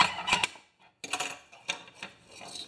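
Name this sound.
recoil starter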